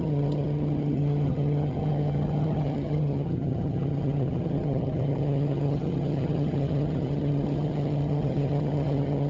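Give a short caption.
Ford Escort Mk1 1100's four-cylinder engine heard from inside the cabin, running hard around a track.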